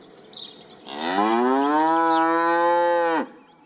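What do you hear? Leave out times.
A string of animal calls.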